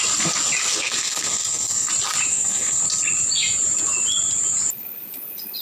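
Forest ambience: a steady high insect drone with scattered short bird chirps and a sharp click a little over one and a half seconds in. The drone cuts off about four and a half seconds in, leaving faint bird calls.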